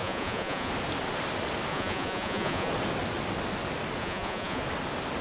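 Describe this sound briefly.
Small ocean waves washing onto a sandy beach: a steady rushing of surf that swells slightly now and then.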